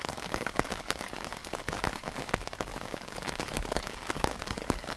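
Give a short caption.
Rain falling on the canvas of a Polish army poncho tent (lavvu): a steady patter with frequent sharper ticks of single drops hitting the canvas.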